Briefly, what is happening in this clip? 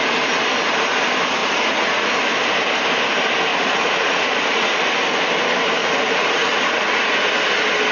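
Jet engines of airliners taxiing, a steady roar with a constant whine running through it.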